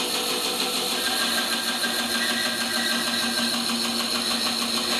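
Band saw running steadily, its blade cutting a small trapezoid-shaped block off the end of a wooden board.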